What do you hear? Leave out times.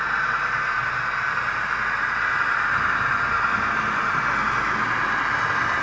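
H0-scale model freight trains running: steady whirring and rolling of small wheels and motors on the track.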